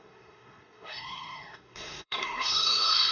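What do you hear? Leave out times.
Cat meowing.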